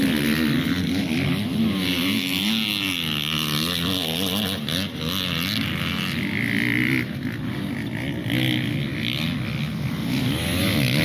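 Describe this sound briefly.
Several motocross dirt bikes racing, their engines revving up and down through the gears, the rising and falling pitches of more than one bike overlapping.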